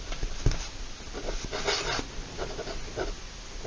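Hong Dian 920 fountain pen with a fine steel nib writing in cursive on Clairefontaine 90 gsm paper: a quick, irregular run of short, soft strokes of nib on paper.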